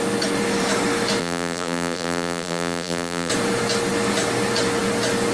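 A 1969 lumberjack-sawmen cuckoo clock ticking faintly and evenly, a little over two ticks a second, with a faint steady hum underneath.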